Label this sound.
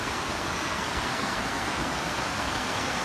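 stream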